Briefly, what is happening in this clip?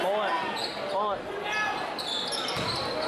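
Spectators talking over one another in a gymnasium with a basketball bouncing on the hardwood court, in a large room's echo.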